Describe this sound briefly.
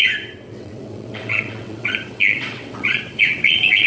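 Red-whiskered bulbul singing.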